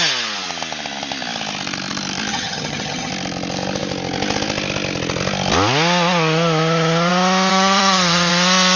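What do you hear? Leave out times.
Husqvarna 562 XP two-stroke chainsaw cutting wood at full throttle, its engine note wavering under load.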